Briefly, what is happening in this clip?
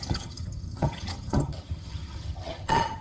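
Gloved hands mixing raw chicken pieces in a flour coating in a stainless steel bowl: squishing and rustling with knocks against the metal bowl, in bursts.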